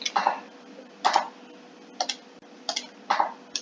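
Six short, sharp clicks at uneven intervals, made while drawing lines on a computer notebook page.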